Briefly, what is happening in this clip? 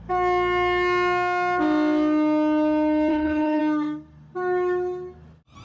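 British train horns sounding in quick-cut clips, one after another, from diesel freight locomotives and electric multiple units. Many are two-tone horns stepping from a high note to a low one.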